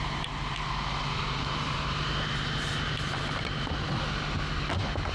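A steady low mechanical hum under outdoor background noise, with a few short clicks and knocks of fishing gear being handled about three to five seconds in.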